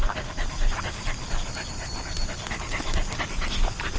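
A dog panting.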